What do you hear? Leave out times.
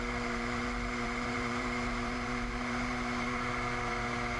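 The propeller engine of a DHC-2 Beaver running steadily in flight, with wind rushing over the camera.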